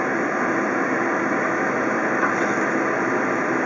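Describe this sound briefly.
A steady, even rushing noise from a stovetop stir-fry of rice cakes and vegetables being turned with a wooden spatula, with a couple of faint scrapes in the pan.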